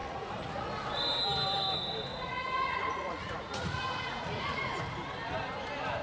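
Many girls' voices calling and chattering in a sports hall during a volleyball match, with a steady high note held for about a second near the start and a couple of sharp knocks later on.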